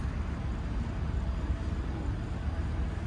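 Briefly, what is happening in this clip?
Steady low rumble of store background noise, even throughout with no distinct events.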